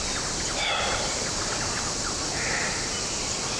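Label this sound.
forest ambience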